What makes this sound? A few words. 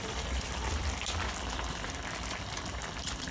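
frying pan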